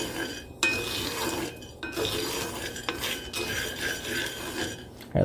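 Coffee beans being roasted in a small cast iron skillet, stirred with a wooden spatula: the beans rattle and scrape across the iron. The stirring is continuous, with two brief pauses about one and two seconds in.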